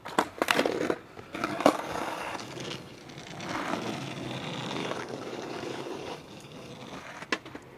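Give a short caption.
Skateboard on rough asphalt.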